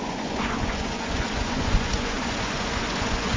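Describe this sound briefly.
Wind buffeting the microphone in a deep rumble over a steady hiss of rain falling on plastic sheeting.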